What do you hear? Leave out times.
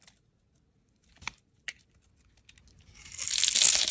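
A box-cutter blade cutting into bars of soap, some scored into grids: bursts of crisp scraping and crunching as shavings and small cubes break off and fall.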